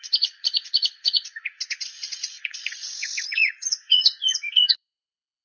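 Morning birdsong: many small birds chirping and tweeting in quick, varied calls over a steady high hum, cutting off suddenly near the end.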